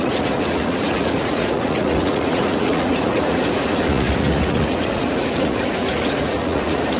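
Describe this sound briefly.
Steady rain, an even wash of noise with no breaks.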